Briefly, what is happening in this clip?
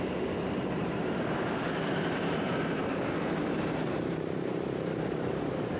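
Steady road and wind noise from riding through dense city traffic, mostly motorbikes.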